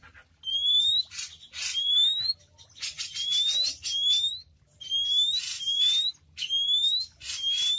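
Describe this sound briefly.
Caged oriental magpie-robin (kacer poci) singing continuously.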